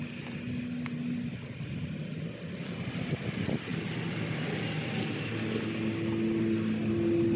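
Low engine drone over a steady rumble, growing louder over the last few seconds.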